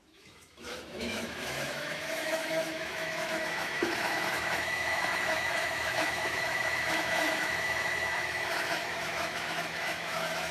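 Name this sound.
electric mixer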